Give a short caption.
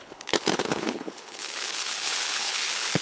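Fireworks display: aerial shells bursting with sharp bangs.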